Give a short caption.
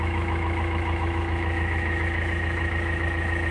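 Diesel engine of a Schwing Stetter SLM 4000 self-loading concrete mixer running steadily at idle, heard from inside the cab: a deep even hum with a steady high whine over it.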